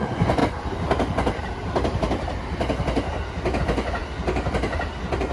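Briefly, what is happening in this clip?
An electric train running past on the tracks, its wheels clattering over the rail joints above a low rumble.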